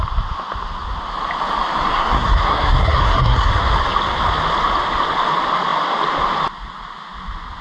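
Shallow river rushing steadily over stones, with low wind buffeting on the microphone. The water sound cuts off abruptly near the end, leaving a much quieter outdoor background.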